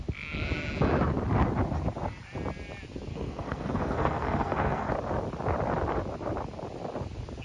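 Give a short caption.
Zwartbles sheep bleating over and over, short wavering calls from several animals.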